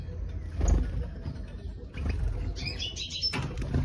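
European goldfinch giving a quick series of short, high chirps from about two seconds in, after a dull thump about a second in.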